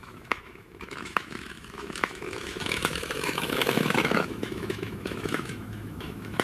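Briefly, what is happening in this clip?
Natural ice crackling and ticking.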